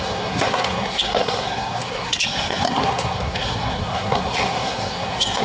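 Tennis rally on a hard court: racquet strikes and ball bounces come as sharp pops, several a few seconds apart. Under them runs a steady murmur of a stadium crowd.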